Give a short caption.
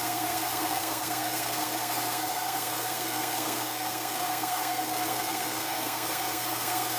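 Metal lathe running steadily with a large metal ring spinning in the chuck while a cut is taken, throwing metal chips: a constant machine hum with a steady whine over an even hiss.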